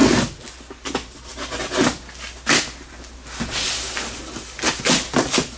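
Cardboard box being opened by hand: the flaps and packing scrape and rustle on and off, with a sharper knock about midway.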